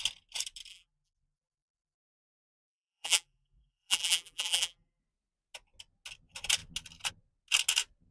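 Hands rummaging through a clear plastic compartment organiser box of small parts: short sharp clicks and rattles of plastic and small pieces, in irregular clusters with pauses between.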